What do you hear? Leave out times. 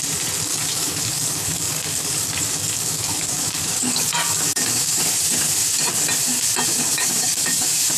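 Chopped vegetables sizzling in butter and oil in a metal kadai, with a metal spatula stirring them and scraping and clicking against the pan.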